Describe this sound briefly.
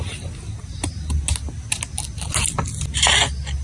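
Scissors snipping around paper leaf stickers: irregular sharp snips, with a few longer stretches of paper rustling as the sheet is handled.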